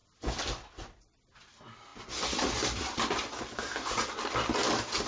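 Hands handling and rustling packaging while unpacking a parcel: a short thump about half a second in, then continuous rustling with small clicks from about two seconds on.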